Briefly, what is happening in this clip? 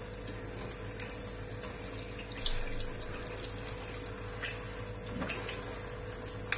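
Fish being cut open and filleted with a knife: scattered knocks.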